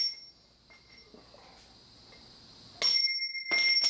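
A short piece of steel shotgun barrel dropped onto a concrete floor, clanging and ringing like a bell. Near the start the ring of the previous drop dies away. About three seconds in, it strikes again with a loud ringing clang and bounces a few times.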